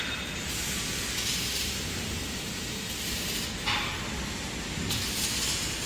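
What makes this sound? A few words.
workshop ambience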